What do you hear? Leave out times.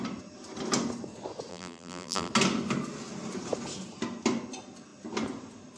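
Metal baking tray being slid onto the wire rack of a countertop oven and shifted about, giving a string of separate scrapes, clicks and knocks.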